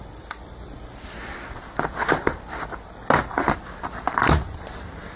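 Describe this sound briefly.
Hands handling a plastic Blu-ray case and its cardboard slipcover: short bursts of rustling and several sharp clicks and taps.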